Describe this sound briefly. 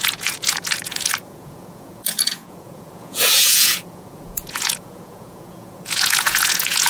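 A metal spatula scraping and cutting a lipstick bullet in many short, crunchy strokes. A few sharp clicks come in between as lipstick pieces drop into glass beakers.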